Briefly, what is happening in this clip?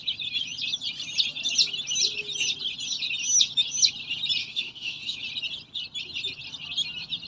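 A flock of young chicks peeping continuously: many high chirps overlapping in a dense chorus.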